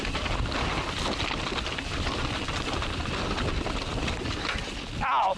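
Full-suspension mountain bike (a Yeti SB140) rattling and clattering as it rides fast over loose, chunky rock, a dense run of small knocks from tyres, chain and suspension, with wind rushing on the microphone. A short 'whoa' near the end.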